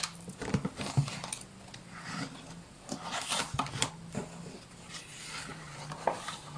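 A hardback picture book being opened and its pages turned and smoothed flat: faint paper rustling and brushing with a few light clicks, busiest about half a second in and again around three and a half seconds in.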